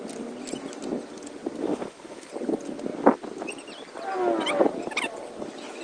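Scattered light clicks and knocks of hands working the weather station's metal mast and mounting bracket at the roof edge, with one sharper click about two and a half seconds in. A short run of calls falling in pitch sounds a little after the middle.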